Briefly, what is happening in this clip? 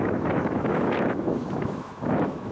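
Wind buffeting the microphone in gusts.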